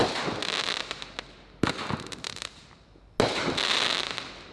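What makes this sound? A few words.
fireworks cake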